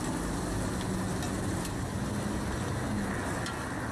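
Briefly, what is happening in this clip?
Cabbage-and-egg toast patties sizzling in oil on a flat griddle, with occasional sharp clicks of a metal spatula against the griddle.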